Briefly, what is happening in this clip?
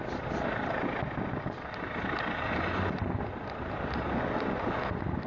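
Aerial firework shells bursting in a continuous dense rumble, with many sharp cracks throughout.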